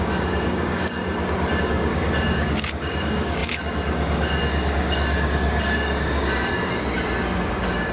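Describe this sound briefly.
A diesel-hauled commuter train with bi-level coaches approaches and grows steadily louder.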